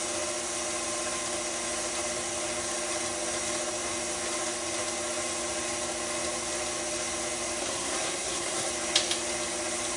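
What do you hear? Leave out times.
Electric tilt-head stand mixer running at a steady speed, its motor humming evenly as it beats cake batter.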